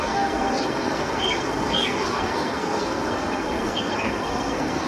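Small birds chirping: short, high calls scattered over a steady outdoor hiss, the loudest chirp about two seconds in.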